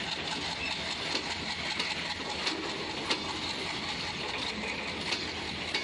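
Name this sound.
train wagons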